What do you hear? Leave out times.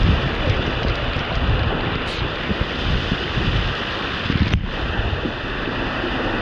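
Hot-spring water pouring and splashing over rock, a steady, loud rushing hiss.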